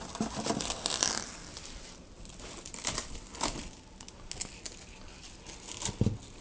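Plastic cling wrap being pulled and stretched over a stainless steel mixing bowl, crinkling with irregular crackles throughout.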